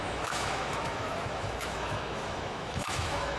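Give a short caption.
Badminton rally.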